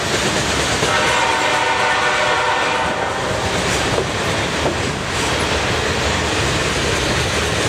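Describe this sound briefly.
Freight train's covered hopper cars rolling past, their steel wheels clacking over the rails.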